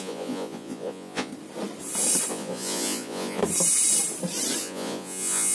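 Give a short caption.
Bicycle pump being worked in strokes, a hiss of air with each push, about four strokes, pressurising a plastic soda bottle through a valve in its cap.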